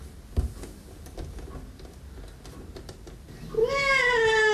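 Pregnant British Shorthair cat in labour, pushing, gives one long drawn-out meow starting about three and a half seconds in; its pitch rises briefly and then slides slowly down. A soft knock comes about half a second in.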